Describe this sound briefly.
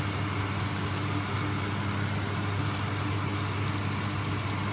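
Steady low hum with an even hiss underneath, unchanging throughout: the running background noise of a kitchen while the curry cooks on the gas stove.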